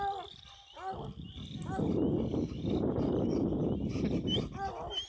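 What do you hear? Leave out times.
Bluetick Coonhound baying: several long, drawn-out bawls at intervals over a steady low rumble.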